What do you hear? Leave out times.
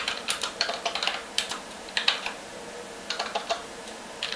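Typing on a computer keyboard: runs of quick keystrokes with short pauses between them.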